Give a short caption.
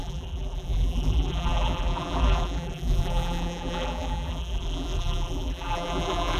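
Align T-Rex 760X electric RC helicopter flying at low head speed, its rotor and motor giving a steady hum that swells and fades as it passes back and forth. Heavy wind buffeting on the microphone rumbles underneath.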